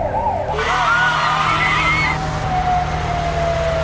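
Sirens wailing in fast up-and-down sweeps, with a second, higher siren joining about a second in and a long, slowly falling tone near the end, over a steady low hum.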